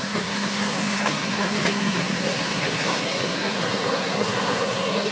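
Steady background noise: a low hum under an even hiss, with a few faint clicks.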